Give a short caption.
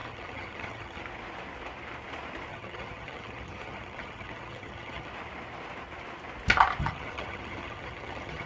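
Small metal parts clicking and clattering as the cover plate and its screws come off a small Zexel diesel injection pump by hand, in two short clusters.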